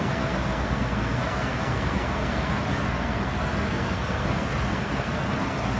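Steady low rumble and hiss of background noise, with a faint steady hum.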